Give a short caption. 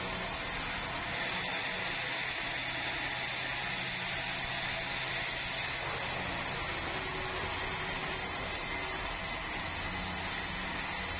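Sawmill vertical band saw running steadily while it saws a large red meranti log into boards: a continuous even noise with a low steady hum underneath.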